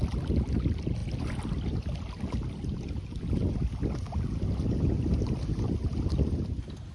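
Wind buffeting the microphone in a gusty low rumble, with small waves lapping on a rocky shore.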